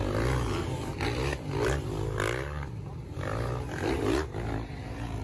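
Several motocross dirt bike engines racing past, revving up and down over one another in repeated rising and falling sweeps.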